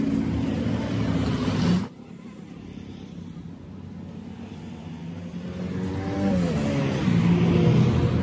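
A motor vehicle's engine running nearby. It cuts off abruptly about two seconds in, then returns in the second half with its pitch dipping and rising as it revs.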